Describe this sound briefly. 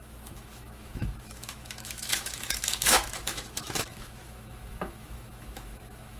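Foil trading-card pack wrapper crinkling and tearing as it is opened.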